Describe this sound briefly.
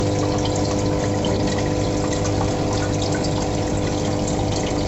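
Aquarium filter pump running with a steady hum, water trickling and splashing into the tank.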